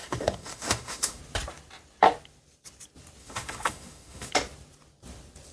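Small plastic nursery pots and a plastic tray being handled: a scatter of light clicks and taps, with one sharper knock about two seconds in.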